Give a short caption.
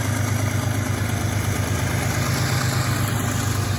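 Diesel locomotives hauling a double-stack container train, their engines droning steadily and growing louder as they approach and pass close below.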